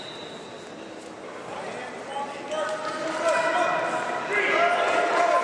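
Several people shouting indistinctly in a large echoing hall, starting about halfway through and growing louder toward the end.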